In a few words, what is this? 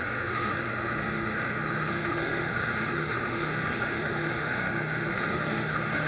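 milling machine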